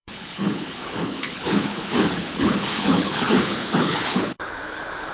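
Model steam tank locomotive chuffing with steam hiss, about two chuffs a second. About four and a half seconds in it cuts abruptly to a steady hiss.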